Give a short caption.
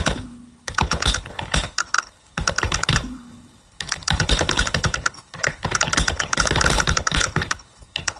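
Fast touch-typing on a wired Dell external keyboard.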